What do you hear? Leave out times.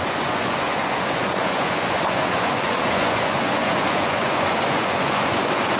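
A rocky creek rushing over stones, a steady noise that grows louder as the walker comes down to the bank.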